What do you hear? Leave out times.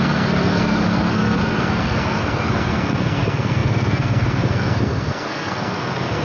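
A motor vehicle engine running steadily.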